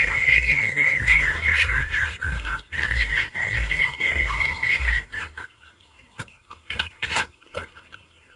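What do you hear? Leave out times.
A flock of Sonali chickens clucking as they feed, in scattered short bursts.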